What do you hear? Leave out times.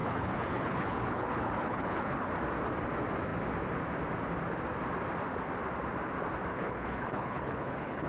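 Steady city traffic noise: the constant rumble of cars on a nearby road.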